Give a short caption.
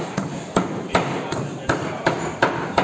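Blade scraping scales off a king soldier bream in quick, even strokes, about ten of them, each ending in a sharp knock on the wooden cutting board.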